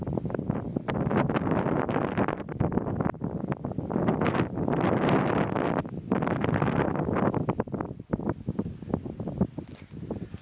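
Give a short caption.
Wind gusting across the camera's microphone.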